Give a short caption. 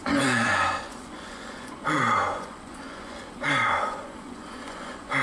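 A man's heavy, voiced exhalations while working hard on an exercise bike.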